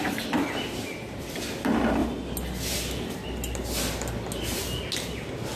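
Steel ladle scraping and clinking against a steel pot while stirring thick milk rice pudding. A few separate knocks and scrapes, the loudest about one and a half seconds in.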